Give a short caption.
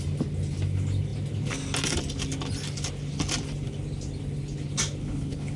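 Knife cutting and scraping queenfish fillets on a plastic cooler lid: scattered small scrapes and clicks, a few louder ones, over a steady low hum.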